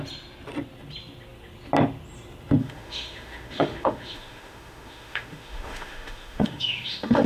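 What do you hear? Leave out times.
Hand tools and wood pieces knocking on a wooden workbench: a few separate sharp knocks.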